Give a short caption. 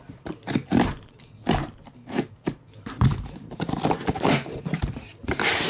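Cardboard shipping case being opened: packing tape slit and torn and the flaps pulled back.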